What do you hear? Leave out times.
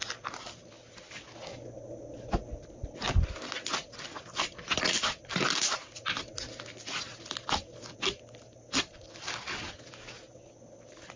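Hands kneading, pressing and stretching glossy slime: sticky crackling and popping clicks in irregular bursts as the slime is squeezed, folded and pulled apart.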